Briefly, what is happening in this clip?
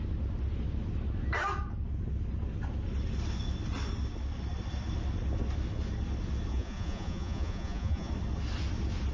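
Loud, steady low rumble of a tuna purse-seine ship under way at sea: engine, wake and wind on the microphone.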